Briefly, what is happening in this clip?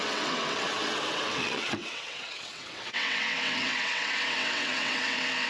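Bosch jigsaw cutting a wooden panel.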